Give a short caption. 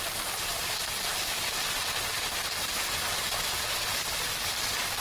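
Date paste sizzling in ghee in a non-stick karahi as it is stirred with a spatula, its water cooking off.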